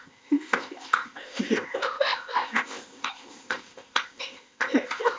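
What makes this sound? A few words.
ping pong ball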